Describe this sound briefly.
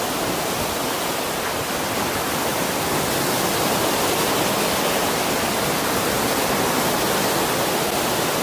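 Shallow sea surf foaming and washing over sand around a wooden groyne, a steady rush with no separate wave breaks standing out.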